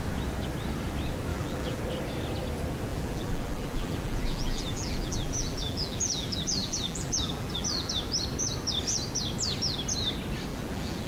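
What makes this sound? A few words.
bird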